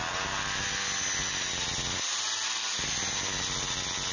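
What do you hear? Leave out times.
Electric drills boring holes into a cement-plastered masonry parapet for railing base plates.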